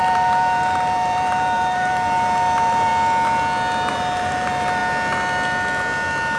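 Fire engine sirens sounding together in a steady, unbroken howl: two held tones that do not rise or fall.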